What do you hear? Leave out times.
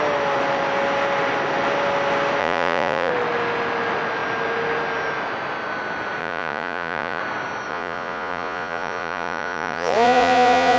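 Onboard sound of an RC airplane's motor and propeller.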